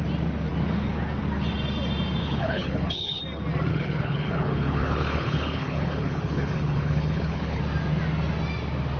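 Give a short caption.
Motorcycle and scooter engines running at low speed in street traffic, with people's voices throughout.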